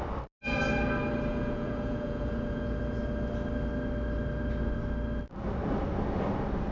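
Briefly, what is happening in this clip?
Electric train running at speed, heard from inside the carriage: a steady rumble of wheels on the rails with a whine that comes and goes. The sound is broken by several abrupt cuts.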